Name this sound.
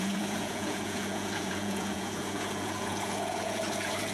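washing machine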